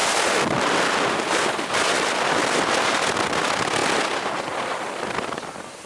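Strong wind gusts buffeting the microphone and rushing through the bare trees. The noise swells and fades several times, strongest at the start and easing toward the end.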